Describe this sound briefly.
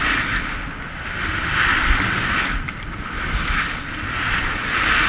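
Snowboard riding down through deep powder: a rushing hiss of snow under the board mixed with wind on the microphone, swelling and fading with the turns.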